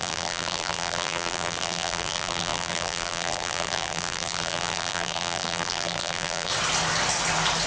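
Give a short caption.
Bathtub faucet running, a steady gush of water pouring into the tub.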